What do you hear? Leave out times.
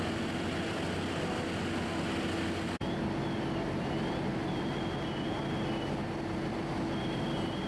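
Fire apparatus engines running steadily: a loud, even mechanical noise with constant low hums.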